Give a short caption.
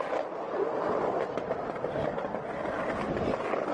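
Indistinct chatter of several people on a city sidewalk, with scattered sharp clicks and knocks and street noise behind.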